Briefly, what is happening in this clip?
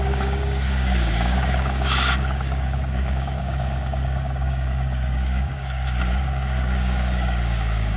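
Small crawler bulldozer's diesel engine running hard as it pushes dirt, its pitch dipping and recovering several times under load.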